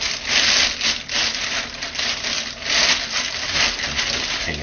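Clear plastic bag crinkling and rustling in irregular swells as a rifle is pulled out of it.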